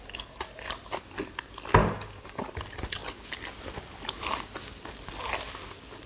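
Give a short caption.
Close-up eating sounds of people biting into and chewing kkwabaegi, Korean sugar-coated twisted fried doughnuts: many small irregular bites and mouth noises.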